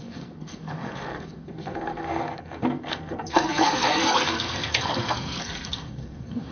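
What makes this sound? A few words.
pouring water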